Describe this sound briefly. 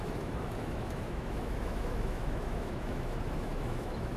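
Steady road and wind noise from riding a bicycle through city traffic.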